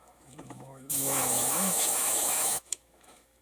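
An airbrush hissing: one burst of spray about a second and a half long that starts and stops abruptly.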